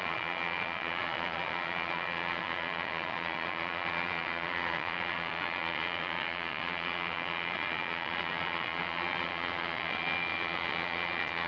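HO scale coal hopper cars rolling past on curved track: a steady rolling rattle of small metal wheels on rail, with a faint thin high tone coming and going.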